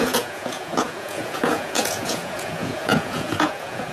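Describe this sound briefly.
Scissors cutting the plastic wrap and tape on a cardboard box: a series of sharp snips, about six of them, with rustling of the plastic in between.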